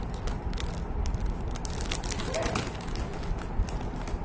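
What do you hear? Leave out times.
Plastic inner bag of a Kellogg's Chocos cereal box crinkling and crackling as it is cut and pulled open, in many short irregular crackles.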